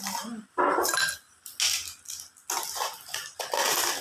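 A person slurping hot pot noodles and broth from a bowl, a run of noisy slurps about a second apart, the loudest about three and a half seconds in.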